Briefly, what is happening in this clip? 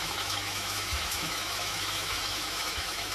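Tortellini in a garlic and sour-cream sauce sizzling steadily in a frying pan while sour cream is spooned in.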